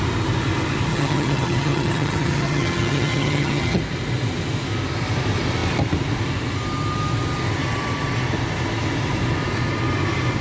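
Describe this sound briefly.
Steady rush of airflow over the canopy heard inside the cockpit of a PIK-20E glider in gliding flight.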